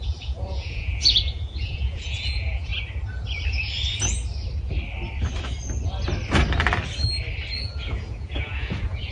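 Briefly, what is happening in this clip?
Songbirds chirping and singing faintly, many short overlapping calls and trills, over a low steady rumble.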